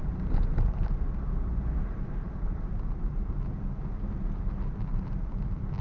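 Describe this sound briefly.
Car driving on city streets, heard from inside the cabin: a steady low rumble of engine and road noise.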